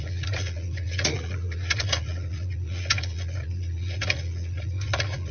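Small irregular clicks and ticks as a screw-base bulb is turned by hand in the threads of a refrigerator's lamp holder, tightening into place, over a steady low hum.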